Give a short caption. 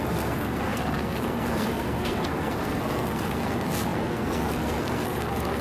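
Loud, steady cabin noise of an airliner in flight: engines and rushing air running without a break, with a faint steady hum underneath.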